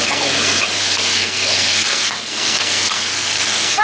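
Okonomiyaki fillings of cabbage, noodles and meat, with batter, sizzling steadily on a hot steel teppan griddle. Metal spatulas scrape and tap against the plate as the food is chopped, piled and slid under, giving short sharp clicks over the hiss.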